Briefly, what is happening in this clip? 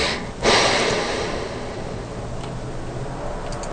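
A person breathing close to the microphone.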